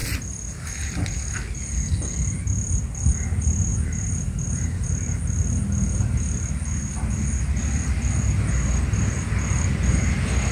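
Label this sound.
insect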